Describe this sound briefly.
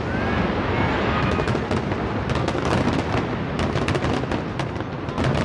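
Aerial firework shells bursting in a dense, continuous volley: many sharp bangs and crackles one after another over a steady rumble.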